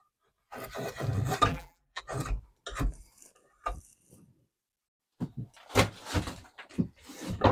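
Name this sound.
hand tool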